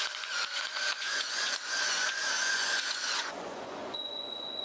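Battery-powered electric pepper grinder whirring as it grinds pepper, a steady motor whine that stops about three and a half seconds in. Near the end a steady high beep sounds from the electric pressure cooker, signalling that its sous vide cycle is done.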